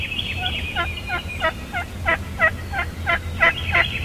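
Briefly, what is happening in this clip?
Wild turkey gobbling again and again, in rapid rattling runs of notes, over a steady low rumble.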